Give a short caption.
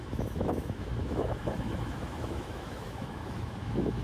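CrossCountry Voyager diesel multiple unit running along the platform past close by.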